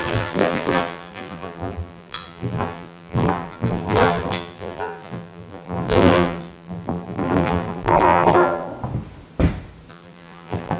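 Kitchen clatter while pancake batter is mixed in a stainless steel bowl: a spoon knocking and scraping against the bowl and milk poured in from a measuring cup. A door shuts with a thud about six seconds in, the loudest sound.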